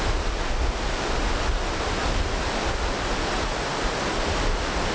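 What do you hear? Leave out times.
Mountain river rushing through a narrow rock gorge in whitewater rapids, a loud, steady rush of water, with gusts of wind buffeting the microphone.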